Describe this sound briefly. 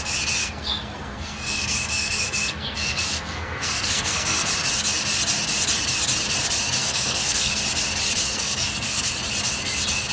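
A steel knife blade being stroked quickly back and forth on a wet sharpening stone, a continuous scratchy grinding as the single bevel of a cheap chisel-ground blade is sharpened.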